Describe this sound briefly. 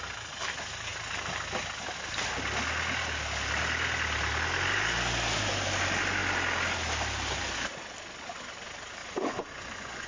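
Land Rover Defender 90 engine running under load as it crawls through deep muddy ruts, revving up and down again and again with the throttle.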